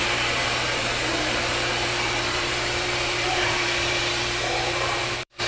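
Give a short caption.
Lydsto W2 robot vacuum running on a hard tile floor.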